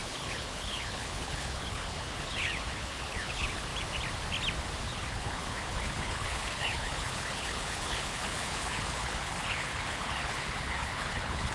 Birds singing, Wind, In the Square
Zoom H2n MS+XY
3 November 2014, 08:45